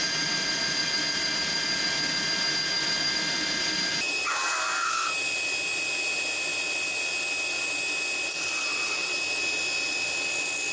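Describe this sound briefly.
Metal lathe turning an aluminum bushing: a steady whine from the spinning machine with the hiss of the tool cutting the metal.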